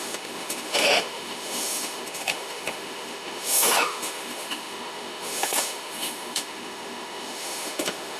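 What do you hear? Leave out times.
Small parts and tools being handled: irregular clicks, taps and short scrapes, over a faint steady hum.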